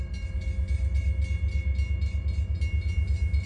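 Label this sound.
crossing bell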